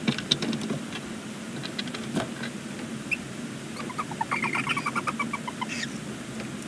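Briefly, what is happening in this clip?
Barn owl chittering in the nest box.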